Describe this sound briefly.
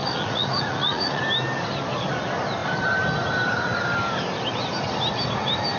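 Forest ambience: several birds chirping and whistling over a steady background hiss.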